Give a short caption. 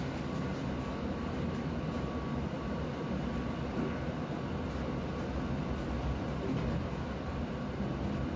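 Running noise heard from inside a moving electric commuter train.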